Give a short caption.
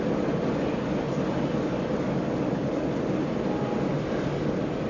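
Diesel shunting locomotive's engine running with a steady rumble as it moves slowly over the depot tracks, hauling a steam locomotive.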